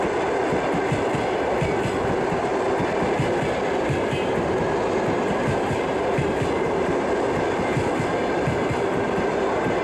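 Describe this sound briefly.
Passenger coaches rolling past at speed, their wheels clattering steadily over the rail joints.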